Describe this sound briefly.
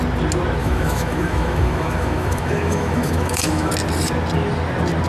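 Garden snips cutting through a wooden craft stick.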